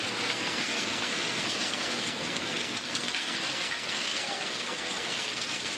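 Printing and typesetting machinery running: a steady, dense, rapid mechanical clatter with a hiss over it.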